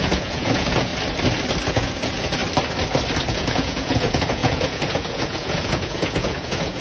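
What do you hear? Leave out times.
Heavy hail pelting down: a dense, steady clatter of countless hailstones striking the ground and hard surfaces.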